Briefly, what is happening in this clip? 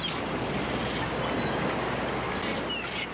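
A loud steady rushing noise with many short, high calls of gulls and ducks over it.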